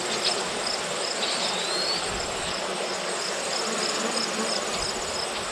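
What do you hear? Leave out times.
Summer field insects: bees buzzing over a constant insect hum.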